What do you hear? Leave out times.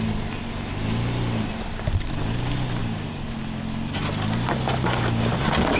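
Toyota Tacoma pickup's engine revved in repeated short bursts of throttle, pitch rising and falling several times, as it bumps up a rock ledge in four-wheel drive.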